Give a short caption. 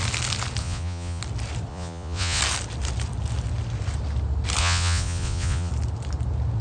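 Footsteps crunching through dry fallen leaves.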